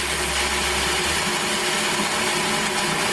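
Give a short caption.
Food processor motor running steadily at full speed, its blade grinding walnuts down to a fine meal.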